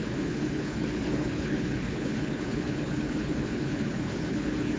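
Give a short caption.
EMU3000 electric multiple unit standing at the platform with a steady hum. A constant low tone is held throughout.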